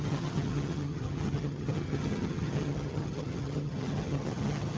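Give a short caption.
Heavy storm surf breaking and washing up a sand beach, a continuous rushing wash, with wind buffeting the microphone.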